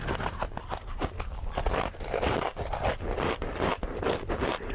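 Hard, crunchy frozen ice being chewed close to a clip-on microphone: a dense, irregular run of sharp crackling crunches. Fingers dig into crushed ice in a plastic tub at the start.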